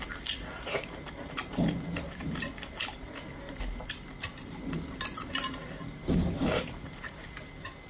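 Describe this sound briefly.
Close-up eating sounds of spicy braised fish: wet chewing and sucking of fish flesh off chopsticks and bones, with chopsticks clicking against the dish, in many irregular small clicks and smacks.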